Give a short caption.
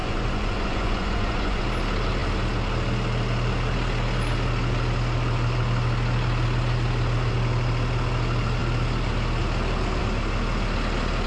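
A vehicle engine running steadily at idle.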